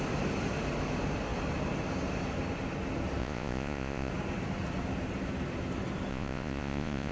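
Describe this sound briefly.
XPT diesel train departing.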